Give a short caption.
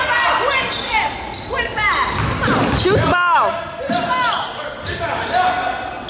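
A basketball being dribbled on a hardwood gym floor, with sneakers squeaking in short chirps and players and spectators calling out. It all echoes in a large gym.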